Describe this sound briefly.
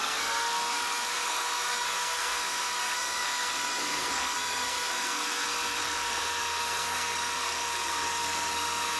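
WEN benchtop drill press motor switched on, rising quickly to speed and running with a steady whine while the bit bores into a piece of wood held in the vise.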